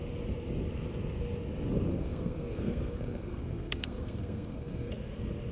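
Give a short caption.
Riding a bicycle over paving stones: a steady low rumble of wind on the microphone and tyre noise.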